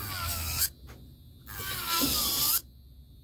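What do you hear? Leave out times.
Electric nail file with a sanding bit grinding down an acrylic nail coated in glitter, in about five on-and-off bursts of rasping whine with a wavering pitch. Between the bursts it is nearly silent.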